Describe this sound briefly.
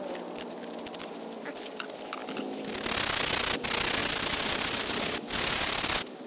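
A wooden-handled scrub brush scrubbing the weathered face of an old gravestone.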